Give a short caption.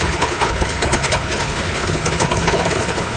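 Steel scribe scratching and clicking around the edge of a hole in a sheet-steel oil pan as it traces the outline onto a piece of sheet steel held underneath.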